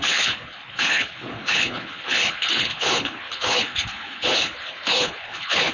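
Aerosol spray paint can spraying in about ten short hissing bursts, roughly one and a half a second, as a patched plastic scooter fender is spray-painted in quick passes.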